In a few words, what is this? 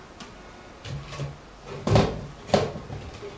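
wastebasket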